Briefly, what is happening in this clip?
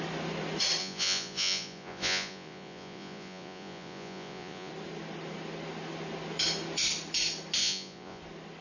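Hammer blows on the wood strapping along the bottom of a cinderblock basement wall, knocking it loose. They come in three quick bursts of four or five strikes. A steady air-scrubber hum runs underneath.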